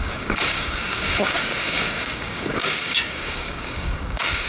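Billhook chopping shoots off a cut olive branch: three sharp blows roughly two seconds apart, with lighter knocks in between and the leafy branches rustling.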